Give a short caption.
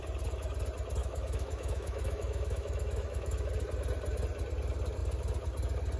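Buell Firebolt XB12R's 1203 cc air-cooled 45-degree V-twin idling steadily.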